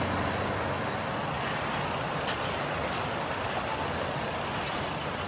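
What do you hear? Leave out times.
Distant Metrolink diesel locomotive's engine humming steadily.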